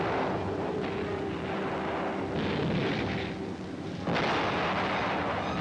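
Explosions rumbling one after another, with a sharp new blast about four seconds in, over a steady drone.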